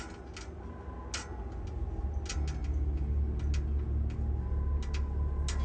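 Low electrical hum that swells louder, with irregular sharp ticking clicks like the crackle of a high-voltage fence. A sustained guitar note comes in near the end.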